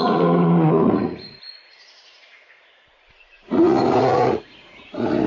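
Tiger roaring: one long low roar lasting about a second and a half. Two shorter roars follow, about three and a half and four and a half seconds in.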